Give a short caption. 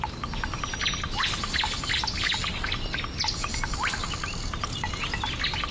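Outdoor tropical ambience of many small birds chirping.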